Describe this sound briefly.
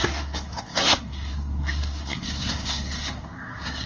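Handling noise as a large flashlight is worked into its holster: scattered clicks, scrapes and rustles.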